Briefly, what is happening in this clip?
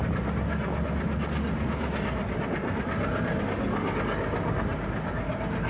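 Diesel-hauled passenger train moving away, its wheels clattering over the rails under a steady rumble that slowly fades.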